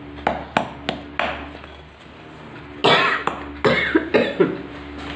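Silicone spatula stirring a stiff flour batter in a glass bowl, knocking sharply against the glass a few times, with louder scraping knocks about three and four seconds in.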